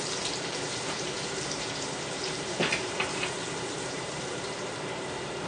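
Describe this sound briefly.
Fish coated in fish-fry breading sizzling steadily in a pan of hot grease.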